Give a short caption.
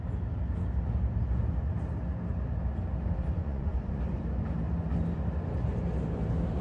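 Diesel freight train rolling by with a steady low engine rumble and faint rail ticks, growing gradually louder.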